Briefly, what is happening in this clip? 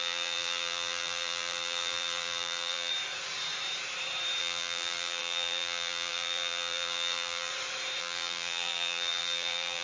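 Bed Head Blow Out Freak hot-air volume brush running steadily as it is drawn through hair: a continuous rush of air from its fan with a thin high whine over it, really loud right next to the ear.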